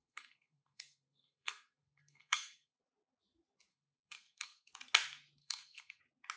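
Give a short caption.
Hard plastic parts of a ring-light accessory being handled and fitted together.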